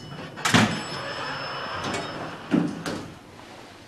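Dover traction elevator's sliding doors in motion, with a loud clunk just under a second in and another near three seconds. A thin high whine runs beneath and fades out about halfway.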